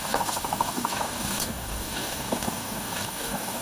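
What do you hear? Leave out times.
Two kittens scrambling and play-fighting in and around felt boots on a carpet: rustling and scratching of paws and claws on felt, with many scattered sharp clicks.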